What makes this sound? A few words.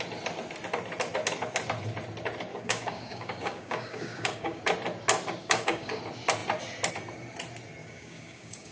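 screwdriver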